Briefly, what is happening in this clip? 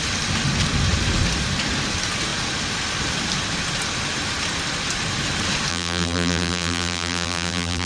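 Steady rainfall hissing, with distant thunder rolling and rumbling low several times.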